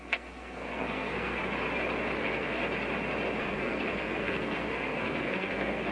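Two clicks as the cab door is unlatched. The noise of the International Harvester Axial-Flow combine at work then swells in through the open door and runs on as a steady, loud mechanical din.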